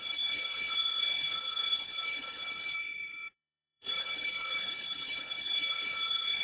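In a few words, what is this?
school bell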